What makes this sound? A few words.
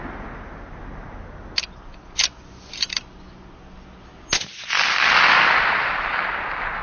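rifle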